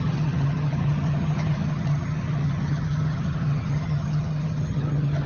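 Corvette-powered off-road buggy's engine running steadily with a low, even drone, no revving.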